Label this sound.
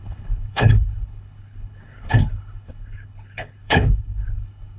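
tower clock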